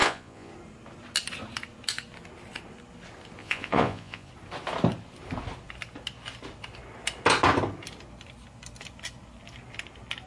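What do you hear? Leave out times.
Metal hand tools clinking and clattering as they are handled in a tool chest and on a workbench: a string of separate clicks and knocks with short quiet gaps between them.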